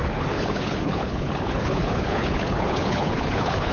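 Surf washing in the shallows and wind buffeting the microphone, with a few light splashes of bare feet wading through shin-deep seawater.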